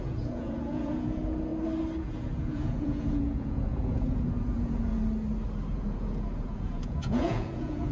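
Sports car engine heard from inside the cabin while driving, its note easing slowly down in pitch, then a quick short rev that rises sharply about seven seconds in.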